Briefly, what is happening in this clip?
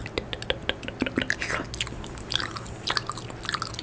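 Close-miked ASMR mouth sounds: wet clicks, smacks and pretend chewing and biting right at a condenser microphone, coming in quick, irregular succession, as if eating the listener's negative energy.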